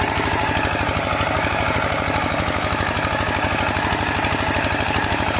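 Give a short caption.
Kubota walking tractor's single-cylinder diesel engine chugging steadily with a rapid, even beat as it pulls a disc plough through the soil.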